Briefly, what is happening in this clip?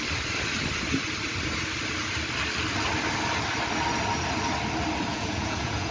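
Passenger train running on jointed rails, heard from an open carriage door.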